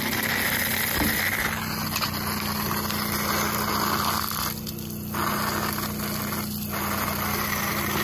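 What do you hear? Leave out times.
Strong jet of water spraying from an open brass ball valve on PEX line onto grass, pushed by a Seaflo 33-series diaphragm water pressure pump that hums steadily underneath.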